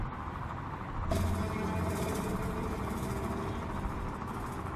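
Many motorcycle engines running at a standstill in a packed crowd of bikes, a dense low rumble. About a second in, a steadier hum with a few held tones joins it.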